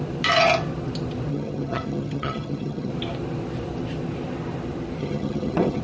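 A metal spoon clinking and scraping as apple pie filling is scooped and dropped onto egg roll wrappers. There is a short clatter about half a second in, a few light clicks, and a sharp knock about five and a half seconds in, over a steady low hum.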